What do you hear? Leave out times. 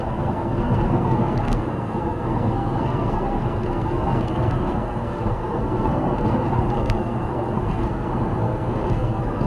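Car cruising at highway speed, around 110 km/h: steady tyre and engine noise heard from inside the cabin.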